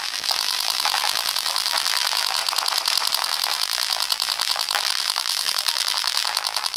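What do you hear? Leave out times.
Paintball markers firing: a few scattered shots.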